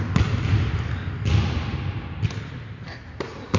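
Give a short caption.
Basketball bouncing on a court.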